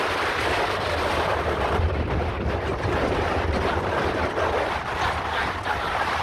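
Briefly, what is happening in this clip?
Steady wind rushing over the microphone while riding in the back of a moving vehicle, with a low rumble of engine and road noise underneath.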